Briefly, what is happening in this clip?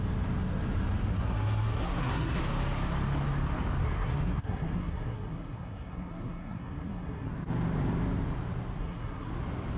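City street traffic: car engines running and passing.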